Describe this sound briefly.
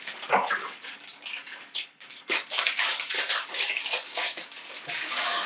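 Thin plastic bags of Lego pieces crinkling and rustling as they are handled and cut open with scissors, in a run of irregular crackles.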